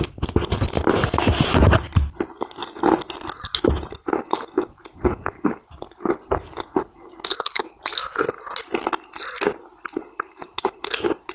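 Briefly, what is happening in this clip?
Close-miked wet chewing and crunching of soft clay halva mixed with kaolin cream, in irregular bites with moist mouth sounds. It opens with a louder stretch of fingers digging and squishing through the cream in a plastic tub.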